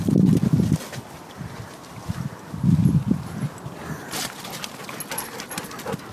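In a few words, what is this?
dog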